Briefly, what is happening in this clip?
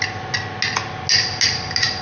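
A metal spoon clinking against a glass jar as salad dressing is stirred.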